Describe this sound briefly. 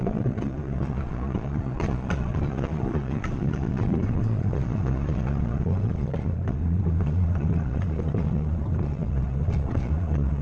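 Open-top Blackpool 'Boat' tram running along jointed track: a steady rumble of steel wheels on rail with repeated clicks as the wheels cross the joints.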